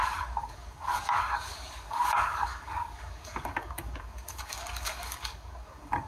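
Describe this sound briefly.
Red potatoes being cut into chunks with a knife on a plastic cutting board.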